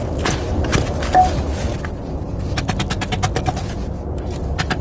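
Wooden baton knocking on the spine of a Glock field knife driven into seasoned wood, about two sharp knocks a second for the first second and a half. Then a run of quick, light cracks as the wood splits apart under the blade.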